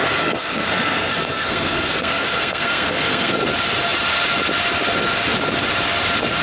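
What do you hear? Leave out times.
Boeing 787-8 airliner's jet engines whining at taxi power.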